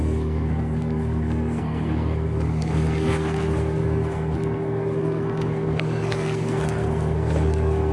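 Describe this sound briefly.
Steady low hum of a motorboat engine running on the water, growing slowly louder.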